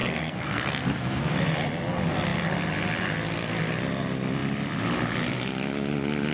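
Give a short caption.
Racing ATV (quad) engines revving hard on a dirt motocross track, their pitch rising and falling repeatedly with the throttle, several engines at once.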